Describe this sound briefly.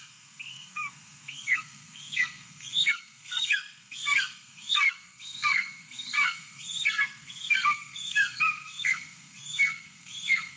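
Golden eagle chick, about six weeks old, begging.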